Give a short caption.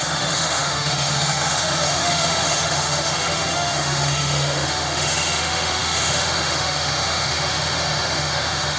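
GAM combine harvester running steadily as it cuts rice.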